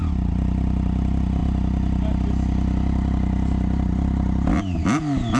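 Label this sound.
motorcycle engine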